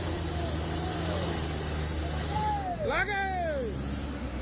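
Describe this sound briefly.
Truck engines running low and steady as light trucks crawl past on a rough dirt road.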